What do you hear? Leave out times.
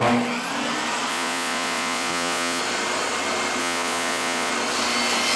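Ryobi 10-inch 15-amp table saw starting up and running with a steady motor whine, cutting a sheet of plywood.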